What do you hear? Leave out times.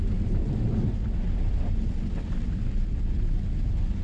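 Range Rover Sport driving through heavy rain on a wet dirt road, heard from inside the cabin: a steady low rumble of engine, tyres and road, with rain on the body.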